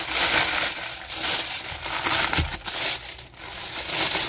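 Clear plastic bag around a new sandal crinkling and rustling as it is handled, in uneven bursts, with a dull thump about two and a half seconds in.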